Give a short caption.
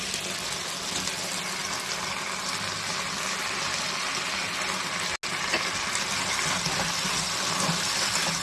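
Onions and capsicum frying in a hot pan in a sauce of soy, tomato sauce and vinegar, making a steady watery sizzle while a spatula stirs them.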